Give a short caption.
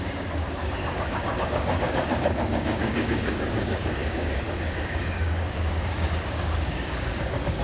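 Double-stack intermodal freight train's container-laden well cars rolling steadily past: a continuous rumble of steel wheels on the rails.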